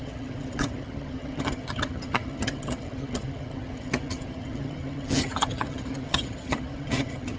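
Glue stick rubbed and tapped along the edge of folded colored paper, with light paper crackles as the pieces are handled: soft, irregular clicks and scrapes.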